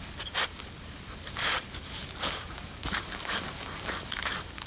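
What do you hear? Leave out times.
Small dog gnawing and crunching on a chew bone.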